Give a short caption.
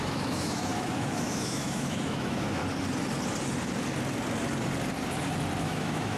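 Go-kart engines running and revving as the karts race, with repeated high squeals from the tyres sliding through corners on a polished floor. The engine sound changes abruptly several times.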